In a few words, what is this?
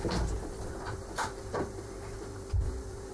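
handling noise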